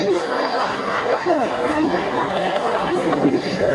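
Many voices talking over one another: audience chatter filling a gap in the act.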